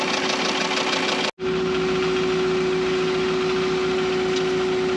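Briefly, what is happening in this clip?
Engine of a snow-covered tracked compact loader with a snowblower attachment running steadily.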